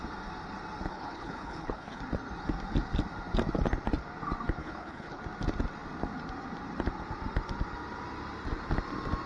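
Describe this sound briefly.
Rental go-kart heard from onboard at racing speed, its motor note rising and falling as it brakes and accelerates through the corners. Frequent short clicks and rattles run through it.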